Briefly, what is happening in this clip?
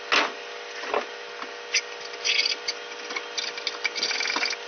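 Wooden sand-casting flask being opened after an aluminum pour: a series of separate knocks and clatters as metal cans and wooden flask parts are lifted off and set down.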